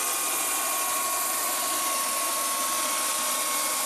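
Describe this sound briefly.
Turbine-powered scale model Sikorsky S-64 Skycrane helicopter in flight: its small gas turbine runs with a steady high whine over a hiss.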